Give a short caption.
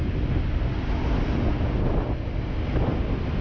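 Heavy wind buffeting on the microphone of a moving motorbike, with the bike's engine note faintly rising and falling underneath as it speeds up and eases off.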